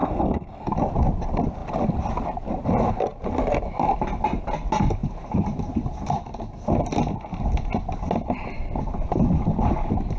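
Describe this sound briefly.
Sea water sloshing and slapping against the plastic hull of an Escualo fishing kayak, with frequent knocks and clatter of fishing gear being handled and stowed in the hull.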